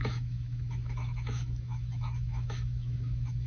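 Graphite pencil on graph paper, faintly scratching a run of short strokes as small tick marks and numbers are written, with a steady low hum underneath.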